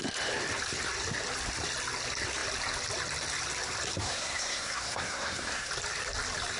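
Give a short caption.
Running water trickling steadily, with a few short knocks and thumps as plastic jerrycans are handled and lifted.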